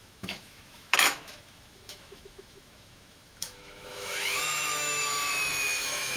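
A few short handling knocks, the loudest about a second in; then, a little past three and a half seconds in, an electric rotary tool fitted with an abrasive disc starts up, its whine rising quickly and then running steadily at about 5000 rpm.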